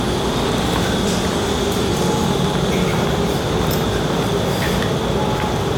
Garzweiler, brown coal mining area